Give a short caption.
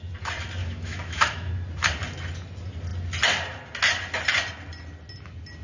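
Wire birdcage bars rattling and clinking in a series of short bursts.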